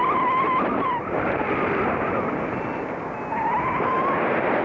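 Wind buffeting the microphone of a camera on a paraglider's risers in flight, a steady rough rushing. A thin, wavering whistle sounds over it in the first second and again for under a second past the middle.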